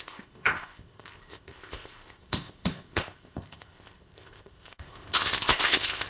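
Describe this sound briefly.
Slime pressed through a wire mesh strainer, with scattered small sharp pops.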